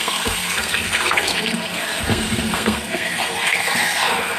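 Tap water running steadily into a plastic tray of chili leaves in a stainless steel sink, with light splashing and handling as the leaves are rubbed and rinsed by hand.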